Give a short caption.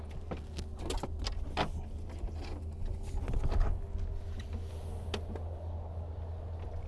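Sharp knocks and thumps as a cast net and fish are handled on a boat deck.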